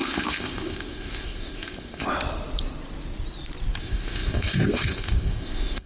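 Water splashing and sloshing as a small caught fish is dropped into a keepnet in the lake, with a loud splash right at the start and a second splash about five seconds in, and small drips and handling clicks between.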